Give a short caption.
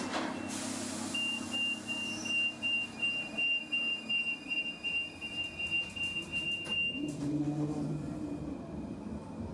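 Paris metro train at the elevated platform: a short burst of air hiss.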